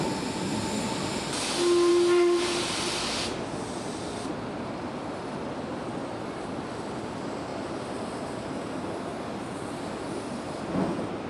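Steam locomotive letting off a loud hiss of steam for about two seconds, with a short whistle toot about one and a half seconds in. Then a quieter, steady hiss and rumble as a BR Ivatt Class 2 2-6-0 drifts slowly forward with steam escaping at its cylinders.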